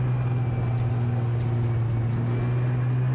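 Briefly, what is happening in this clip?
Yamaha Venture snowmobile engine running steadily while riding.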